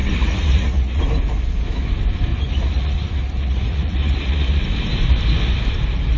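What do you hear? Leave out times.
Go-kart engine running steadily as the kart drives round the track, with wind buffeting the microphone as a low rumble.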